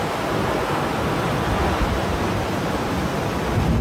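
Steady rush of white water from a fast mountain river and a tall waterfall. A brief low buffet of wind on the microphone comes near the end.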